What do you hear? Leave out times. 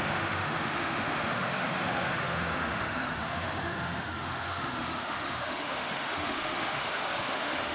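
Diesel engines running steadily.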